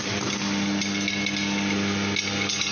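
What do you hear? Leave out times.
Electric screw oil press running while it presses peanuts: a steady motor and gearbox hum under a continuous rattling clatter of knocks and clicks from the machine.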